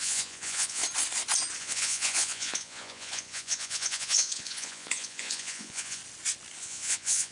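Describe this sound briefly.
Paper towel rubbing and scrubbing on the base of an aluminium CPU heatsink, wiping off old thermal compound.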